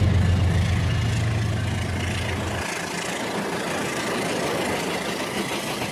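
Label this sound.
train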